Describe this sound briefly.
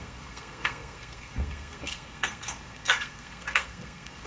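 About a dozen sharp, irregular metal clicks and ticks as a hex driver seats in and turns the cylinder-head screws of an O.S. 91HZ model glow engine, snugging them by hand.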